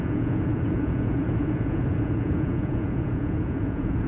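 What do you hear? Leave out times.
Steady, loud cabin noise of a Boeing 737-800 descending: a constant rumble of its CFM56 engines and airflow with a steady low hum. It is picked up through a window-mounted camera whose loose suction-cup mount makes the sound poor.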